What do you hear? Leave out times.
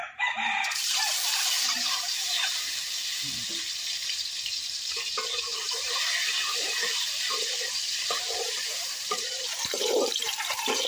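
Peeled hard-boiled eggs going into hot oil in an iron wok.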